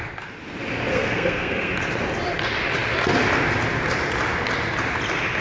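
Table tennis ball struck by the bats and bouncing on the table in a rally: a few short sharp clicks, the clearest about three seconds in, over the steady hum of a large hall.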